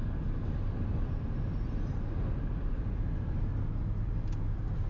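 Steady low rumble of a car driving at highway speed, heard from inside the cabin: tyre and engine noise, with one faint click about four and a half seconds in.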